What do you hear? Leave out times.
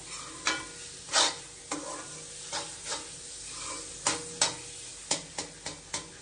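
Metal spatula scraping and knocking against a metal kadai as thick, nearly dry carrot halwa is stirred and turned.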